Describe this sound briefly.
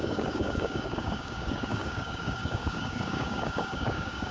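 Electric stand fan running steadily, with a rumble of air from its blades blowing across the microphone and a steady thin whine.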